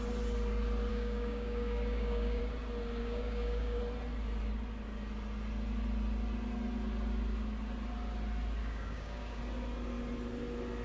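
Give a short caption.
Heavy diesel engines of an excavator and a dump truck running steadily, a low drone with a steady whine over it.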